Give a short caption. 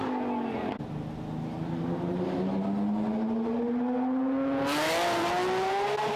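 Sports cars with loud modified exhausts accelerating hard past one after another, each engine note climbing in pitch and dropping back at the gear changes.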